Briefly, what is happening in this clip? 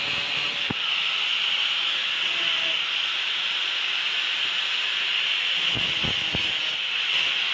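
Handheld angle grinder running steadily as its disc grinds the steel of a rusted machete blade, a continuous high-pitched grinding hiss. Short clicks and knocks come now and then as the disc shifts along the blade.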